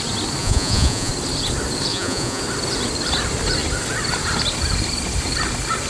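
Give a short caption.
Outdoor ambience of insects trilling steadily with scattered short bird chirps, over faint dull thuds of a walking horse's hooves on dirt.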